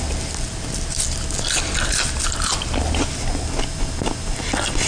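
A person chewing a mouthful of crispy twice-fried French fries, with irregular crunches.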